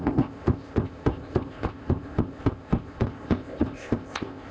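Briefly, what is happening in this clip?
Large kitchen knife chopping diced onion and peppers fine on a wooden board.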